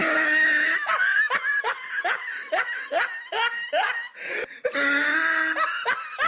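A person laughing: a quick run of short rising 'ha' sounds, about three a second, with longer held notes at the start and about four and a half seconds in.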